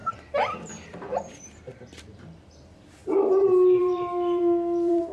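Injured puppy crying in distress as it is handled: a few short rising yelps in the first second or so, then about three seconds in a long, loud howling cry held at one pitch and sinking slightly.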